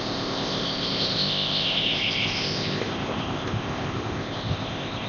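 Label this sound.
songbird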